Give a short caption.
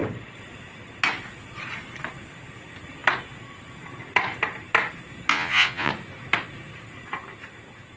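Long-handled metal ladle knocking and scraping against a large aluminium cooking pot as cooked rice is scooped and turned.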